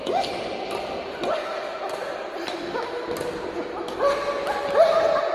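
Sports shoes squeaking again and again on a sports hall floor as a badminton player moves and jumps, each squeak gliding up to a held pitch. Sharp knocks of racket strokes and footfalls come between the squeaks, all ringing in the hall's echo.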